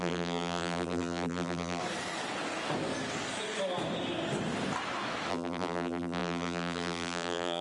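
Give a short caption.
Several 1/10-scale electric 4WD RC buggies racing on a hard floor: a continuous mix of motor whines that rise and fall in pitch as the cars speed up and slow down, with tyre noise, over indistinct chatter.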